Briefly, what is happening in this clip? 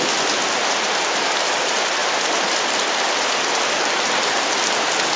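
Steady rain falling on a river's surface, a dense even hiss.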